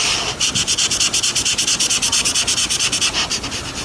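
Thick felt-tip marker scrubbing back and forth on paper while colouring in a shape: faint, quick scratchy strokes, several a second, thinning out near the end.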